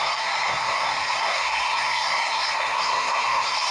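Large stadium crowd cheering, a steady continuous roar.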